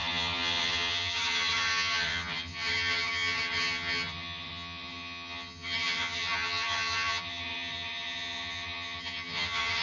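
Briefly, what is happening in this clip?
Small handheld electric drill running steadily while drilling holes into a plastic action-figure hand. Its hum dips in pitch several times as the bit bites into the plastic.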